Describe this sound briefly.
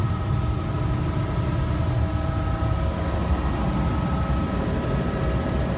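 Helicopter engine and rotor running steadily, heard from inside the cabin: a loud, even drone with a few steady whining tones above it.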